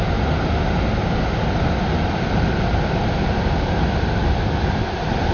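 Waterfall cascading over rock into a pool: a steady rushing of water.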